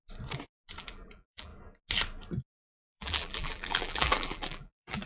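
Foil wrapper of a Topps Gypsy Queen baseball card pack being torn open and crinkled by hand. Several short rips and rustles come first, then a longer, louder crinkle about three seconds in.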